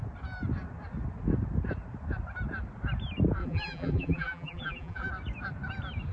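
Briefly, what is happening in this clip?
Birds calling over and over in short, pitched calls, over a constant uneven low rumble.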